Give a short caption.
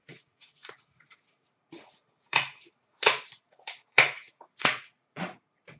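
A run of about fifteen short, sharp snaps and taps at uneven intervals, from trading-card packs, cards and their packaging being handled and set down on a counter.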